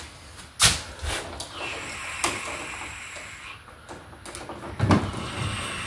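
Scattered light clicks and knocks, with some soft rustling, from a screwdriver and stiff electrical wires being handled at a wall switch box.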